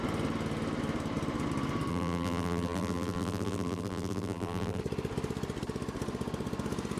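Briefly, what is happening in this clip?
Murray 40702X92C lawn tractor's 12.5 HP Briggs & Stratton I/C single-cylinder engine running steadily.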